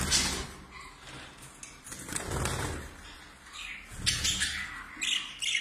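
Budgerigars fluttering their wings inside wire cages, in several short bursts.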